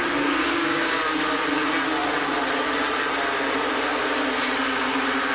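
A full field of NASCAR Busch Grand National stock cars running at full throttle just after the green flag, their V8 engines blending into one steady, dense drone.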